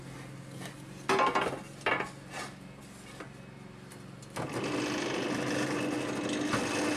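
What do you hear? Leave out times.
Scattered knocks and clicks of the metal plate being handled.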